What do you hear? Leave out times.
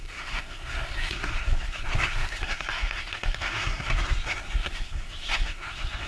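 Mountain bike rolling over a rocky dirt trail: tyres crunching on rock and soil, the bike rattling, with many small knocks and clicks from bumps.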